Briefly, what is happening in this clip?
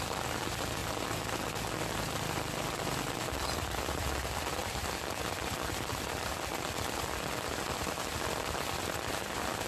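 Steady heavy rain falling, an even hiss that begins suddenly.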